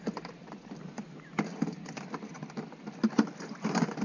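Thin plastic drink bottle crackling and clicking as gloved hands push gooseneck barnacles in through its neck: a run of short, irregular clicks.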